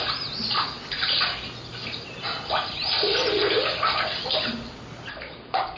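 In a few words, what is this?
running water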